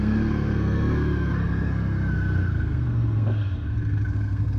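Can-Am 6x6 ATV's V-twin engine running as the machine drives, then its pitch falls about three seconds in as it slows and settles to a lower, steady idle.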